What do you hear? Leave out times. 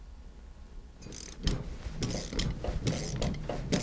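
Ratchet wrench clicking in quick, uneven strokes as it turns the nut on a threaded-rod puller, drawing a socket to press a sealed ball bearing's inner race onto a shaft.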